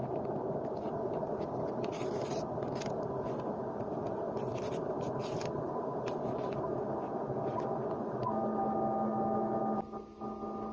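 A steady low hum runs under faint scrapes and taps from handling a cardboard iPhone 14 Pro box as it is turned over and opened. The hum drops away sharply a little before the end.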